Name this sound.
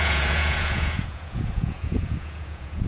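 tractor engine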